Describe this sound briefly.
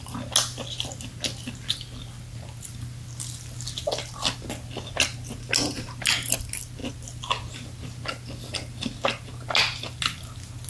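Close-up eating sounds: a person biting into and chewing a slice of pepperoni pizza, with irregular sharp clicks and mouth noises.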